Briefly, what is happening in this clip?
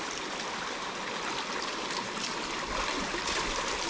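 Shallow stream running over rocks, a steady rush of water.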